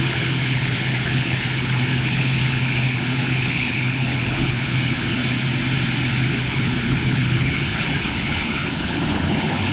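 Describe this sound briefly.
ATR 72-600 turboprop airliner's two Pratt & Whitney PW127M engines and propellers running at taxi power as the aircraft taxis.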